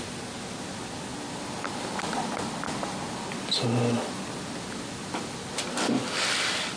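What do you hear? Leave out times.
Light handling noises on a workbench.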